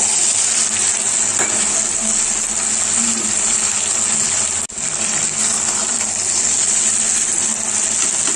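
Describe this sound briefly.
Okra and onion masala sizzling in mustard oil in a steel kadhai on a low flame, with a spatula stirring and scraping through it; the dish is nearly cooked through.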